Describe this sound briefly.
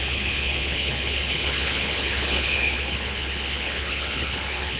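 Format 4 sliding table panel saw running steadily at speed, a constant low hum under a broad hiss.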